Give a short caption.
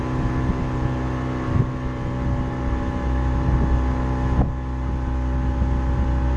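A 40 hp outboard motor running steadily with the boat under way, its even engine note mixed with the rush of water from the wake.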